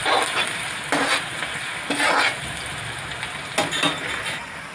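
Chopped onions and green chillies sizzling in hot mustard oil in an iron kadai, being fried to light brown, while a steel spatula scrapes across the pan in several stirring strokes, the last two close together near the end.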